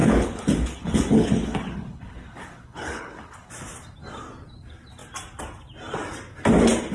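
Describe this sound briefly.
Feet landing hard on a wooden plyo box and back down onto the floor during burpee box jump-overs.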